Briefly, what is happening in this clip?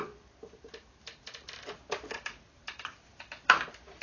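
Irregular metallic clicks and knocks of tools and dial indicators being handled and set up on a metal lathe.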